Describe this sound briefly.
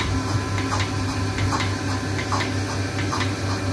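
Bucket milking machine running on a cow: the pulsator clicks in an even rhythm over the steady hum of the vacuum pump, with a hiss of air and milk drawn through the teat cups and hoses.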